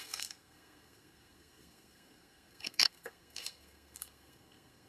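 A few light clicks and taps of a spoon against the pot while a spoonful of butter is dropped onto cooked sweet corn kernels. The sharpest tap comes about three seconds in.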